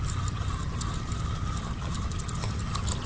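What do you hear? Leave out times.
Spinning reel cranked to retrieve a cast lure.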